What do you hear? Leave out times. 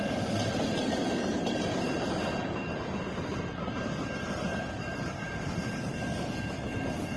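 Freight train cars rolling slowly past a grade crossing: a steady rumble with two steady high tones running through it.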